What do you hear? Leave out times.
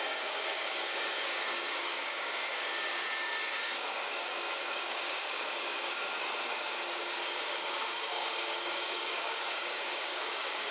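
Bavelloni straight-line glass edging machine running, its water-cooled grinding wheels working the edge of a glass sheet: a steady grinding hiss.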